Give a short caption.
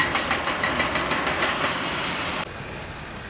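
Heavy quarry machinery such as excavators and loaders running in a steady mechanical din that shifts abruptly several times.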